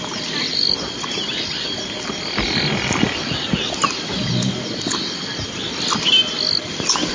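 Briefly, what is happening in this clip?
African bush ambience: birds chirping over a steady, high insect drone, with faint rustling.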